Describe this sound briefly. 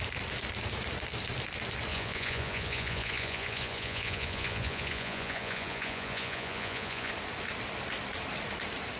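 Rain falling steadily on surfaces, with many separate drops ticking.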